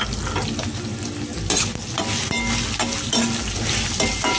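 Chopped onions sizzling in hot oil in a stainless steel kadhai while a spatula stirs them. The spatula scrapes and knocks against the pan about eight times, some strokes leaving a short metallic ring.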